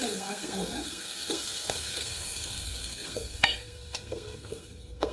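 An onion-tomato tempering sizzling in hot oil in a clay pot while a spoon stirs it. About two-thirds in comes a sharp clink, then a couple of lighter knocks, and the sizzle dies down as the cooked dal is poured in from the pressure cooker.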